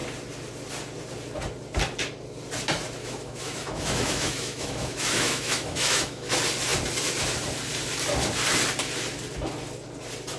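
Plastic wrapping rustling and crinkling as it is pulled off the plucker's legs, with a few light knocks from the parts being handled.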